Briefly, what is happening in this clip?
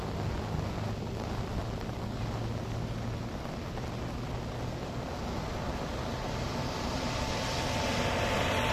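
Traffic on a rain-soaked highway in heavy rain.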